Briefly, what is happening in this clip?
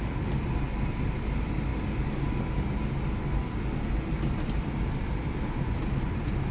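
Steady engine and road noise of a songthaew, a pickup-truck shared taxi, driving along a highway, heard from inside the vehicle.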